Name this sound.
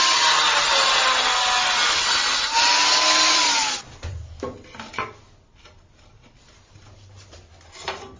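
angle grinder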